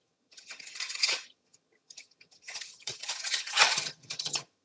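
Trading-card pack wrappers and cards rustling and crinkling as hands handle them, in two spells, the second longer.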